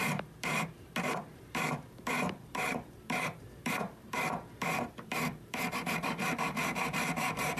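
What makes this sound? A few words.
metal file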